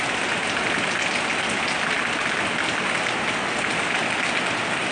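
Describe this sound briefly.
Heavy rain pouring down steadily: a dense, even hiss made of countless fine drop impacts.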